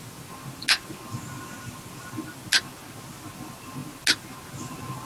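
Three short, sharp computer mouse clicks, spaced about a second and a half apart, over near silence.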